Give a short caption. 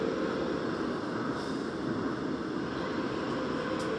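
Daegu Metro Line 2 subway train running steadily through a tunnel, heard on board: an even rumble of wheels on rail and running gear, with a faint hum that comes and goes.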